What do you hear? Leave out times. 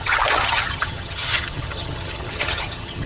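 Wind rumbling on the microphone at the water's edge.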